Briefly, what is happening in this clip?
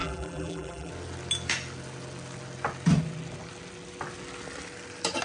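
A metal fork stirring and scraping in an enamelled cast-iron skillet, with several sharp clinks and knocks against the pan.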